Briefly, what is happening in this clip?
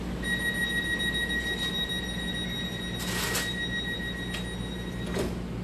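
EMU3000 express train's doors closing.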